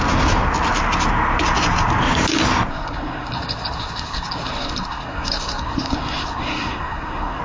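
Fiberglass pencil scrubbing a corroded copper trace on a circuit board: a faint scratching, with a brief louder scrape about two and a half seconds in, fading to a few faint ticks after about three seconds.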